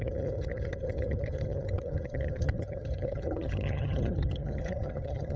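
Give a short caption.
Underwater noise picked up through an action camera's waterproof housing.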